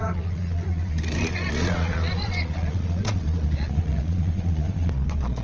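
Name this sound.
horse hooves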